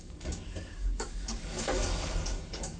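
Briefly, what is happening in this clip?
KONE lift car doors sliding open, with several clicks and knocks from the door mechanism over a steady low hum.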